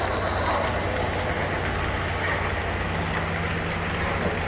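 Model railroad train rolling past on the layout track: a model Southern Pacific GS-6 steam locomotive and its train of refrigerator cars make a steady rolling noise over a low hum. A second low, steady tone joins about three seconds in.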